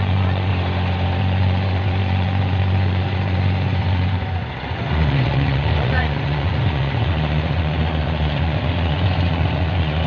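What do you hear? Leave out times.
Wooden abra water taxi's inboard diesel engine running steadily under way, heard from on board.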